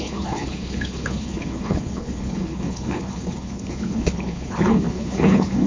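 Sodium hydroxide solution dripping and gurgling in plastic tubing as the electrolytic cell is filled with electrolyte, with two louder bursts near the end.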